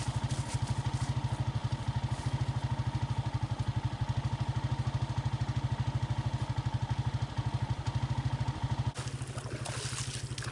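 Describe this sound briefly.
ATV engine running at a steady low speed with an even pulsing beat.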